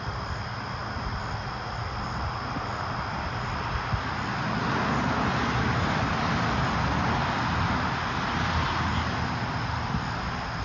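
Outdoor field ambience: insects trilling steadily at a high pitch over a low rumble, with a soft rushing noise that swells through the middle.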